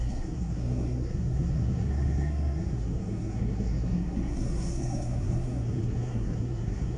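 City bus driving along, a steady low engine and road rumble heard from inside the passenger cabin, with a brief hiss about four and a half seconds in.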